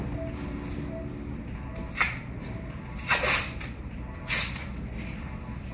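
Adhesive medical tape being pulled and torn while an epidural catheter is taped down along the back: three short ripping sounds about two and a half, three and a half and nearly four and a half seconds in, the middle one the longest.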